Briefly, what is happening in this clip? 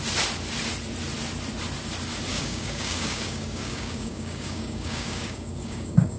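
Plastic produce bag rustling as cucumbers are handled.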